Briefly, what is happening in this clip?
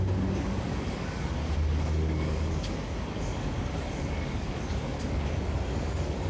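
Street traffic running steadily.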